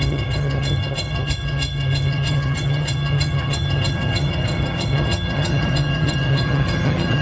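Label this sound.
crossing bell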